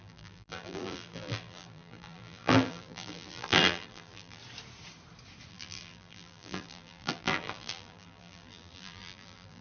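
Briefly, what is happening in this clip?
Metal tools and brake parts knocking and clinking at irregular intervals as a rear disc-brake caliper is unbolted and worked off its bracket.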